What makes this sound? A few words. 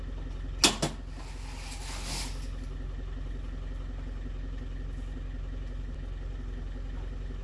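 broom, engine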